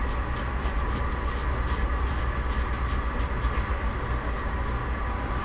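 A Real Techniques Expert Face Brush buffing foundation into the skin of the neck: repeated soft, quick scratchy brush strokes over a steady low hum.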